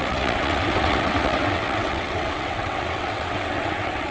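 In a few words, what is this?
diesel locomotive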